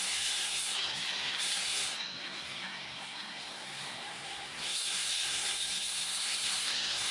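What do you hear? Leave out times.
CNC plasma cutting table's torch cutting steel sheet.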